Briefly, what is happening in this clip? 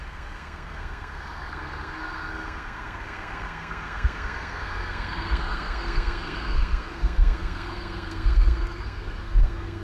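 A vehicle engine running steadily.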